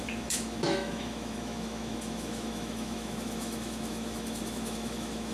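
Seasoning being shaken from a shaker bottle into an enamel steamer pot: a short rattling hiss, then a sharp knock just under a second in, and faint light ticks after, over a steady low hum.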